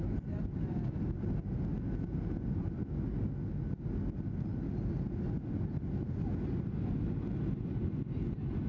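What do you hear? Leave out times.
Boeing 737-800 cabin noise on approach: a steady roar of airflow and the CFM56-7B engines, strongest low down, with a faint steady whine above it. The flaps are extended for landing.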